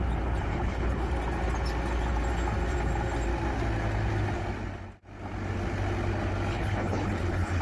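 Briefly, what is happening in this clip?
Diesel engine of heavy earthmoving machinery running steadily, its low hum shifting a little in pitch.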